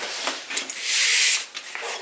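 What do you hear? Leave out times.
A brand-new fabric bag strap being worked and pulled through its buckle by hand.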